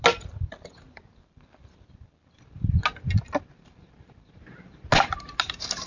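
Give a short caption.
Firewood being chopped.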